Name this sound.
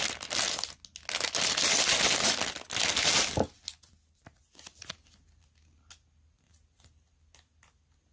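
packaging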